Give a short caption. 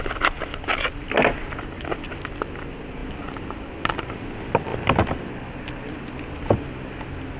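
Brittle, papery stingless-bee mixed wax (cerumen) being crumbled and broken apart by hand, giving a run of dry crackles and rustles.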